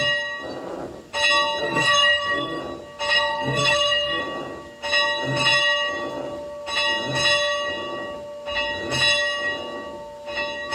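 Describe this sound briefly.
Church bell being rung.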